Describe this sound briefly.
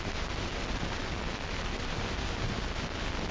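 Steady hiss of an old film soundtrack, with no other sound.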